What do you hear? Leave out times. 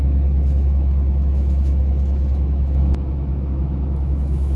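Yui Rail (Okinawa Urban Monorail) train running between stations, heard from inside the car: a steady low rumble with a low hum.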